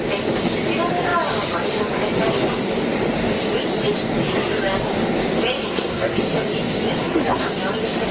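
KiHa 40 series diesel railcar running steadily along the line, its engine and wheels on the rails heard from inside the car.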